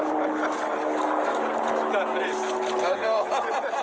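Several people talking over one another, with a steady mechanical hum under the voices that stops about three seconds in.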